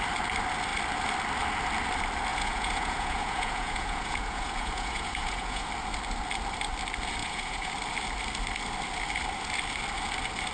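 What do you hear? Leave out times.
Bicycle rolling steadily along a gravel-and-dirt trail: continuous tyre noise on the loose surface, with wind on the microphone and a few light ticks.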